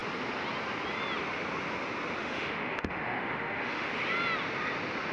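Steady rush of river water pouring and churning over a low concrete weir.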